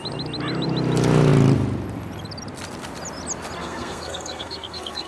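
A motor vehicle's engine passes, rising in pitch and loudness to a peak about one and a half seconds in, then dropping away quickly, while small birds chirp over and over.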